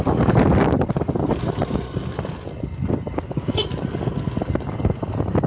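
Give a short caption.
Motorcycle riding on a winding road: steady engine running and wind rush on the microphone.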